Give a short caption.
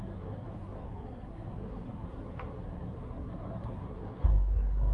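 Truck engine and road noise heard from inside the cab while driving, a steady low drone.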